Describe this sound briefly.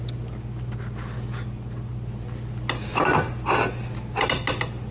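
A knife and a ceramic plate clinking and clattering.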